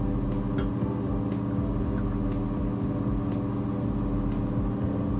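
Steady machine hum with a faint tick about once a second.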